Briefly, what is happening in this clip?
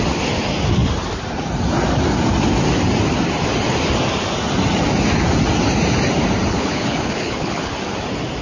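Small Lake Erie waves breaking and washing up a sand-and-pebble shore.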